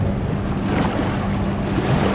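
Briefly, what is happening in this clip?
Waterfront ambience: wind buffeting the microphone and water lapping, over a steady low hum.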